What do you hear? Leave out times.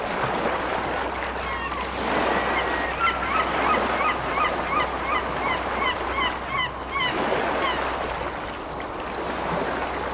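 Gulls calling in quick runs of short, repeated cries, coming in several bouts, over a steady wash of ocean waves.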